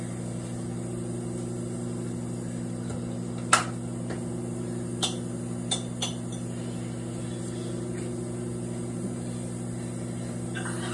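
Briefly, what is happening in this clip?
Microwave oven running with a steady hum while the apple inside sizzles and pops.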